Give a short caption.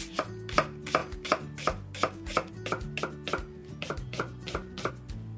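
Chef's knife cutting a Japanese long green onion on a wooden cutting board.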